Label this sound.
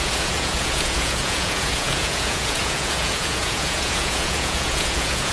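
rain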